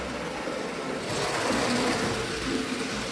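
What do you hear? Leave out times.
Hornby 'Britannia' OO gauge model steam locomotive running on the track, its small electric motor and gears whirring steadily as the wheels run on the rails.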